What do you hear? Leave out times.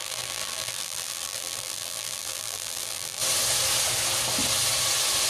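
Tomato-onion masala gravy with fried koftas sizzling and bubbling in a non-stick wok, with a spatula stirring through it. A steady sizzling hiss.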